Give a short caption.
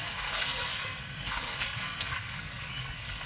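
Water splashing and sloshing as African buffalo wade through shallow water.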